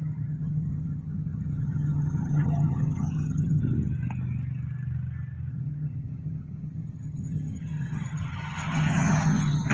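Komatsu hydraulic excavator's diesel engine running steadily, swelling louder about two seconds in and again near the end as the machine works the boom and bucket. A brief rushing noise comes in near the end.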